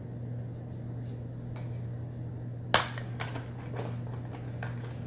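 A plastic sea salt container being handled: a sharp click about three seconds in, then a few light taps, over a steady low hum.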